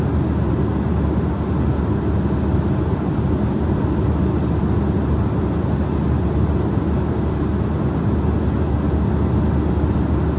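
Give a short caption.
Steady cabin drone inside an Embraer E175 jet in flight: the hum of its two GE CF34 turbofans and rushing airflow, deep and even, with a faint steady whine above it.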